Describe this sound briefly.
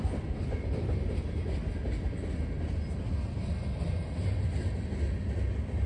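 Freight train cars (covered hoppers and tank cars) rolling past close by: a deep, steady rumble of steel wheels on the rails.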